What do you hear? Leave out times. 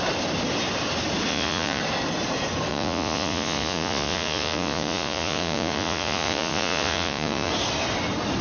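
Intermodal freight train of well cars loaded with containers and highway trailers rolling past, its steel wheels on the rails making a steady, loud rumble and clatter.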